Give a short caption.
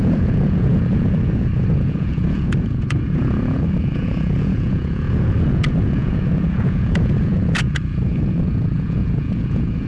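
Dirt bike engine running hard at race pace, the revs rising and falling with throttle and gear changes, with a few sharp clicks and knocks scattered through.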